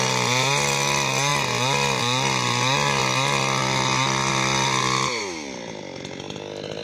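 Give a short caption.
Handheld chainsaw cutter's small engine running at high revs, its pitch dipping again and again as it cuts through red gram (pigeon pea) stalks.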